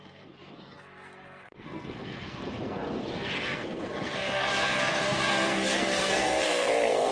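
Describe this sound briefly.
Two Trophy Truck off-road race trucks pass one after the other at high speed, each engine running hard and loud.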